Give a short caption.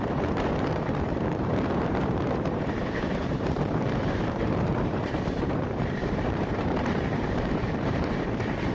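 Wind buffeting the microphone at an open door of an express passenger train running at high speed, mixed with the train's running noise: a loud, steady rush that barely changes.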